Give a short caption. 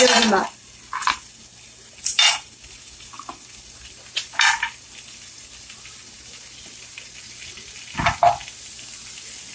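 Whole spices and pieces of ginger being set down one handful at a time into a dry nonstick frying pan.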